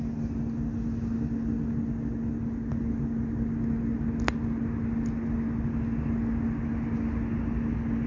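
A steady mechanical hum at a constant pitch, with low rumble beneath it, and a single sharp click about four seconds in.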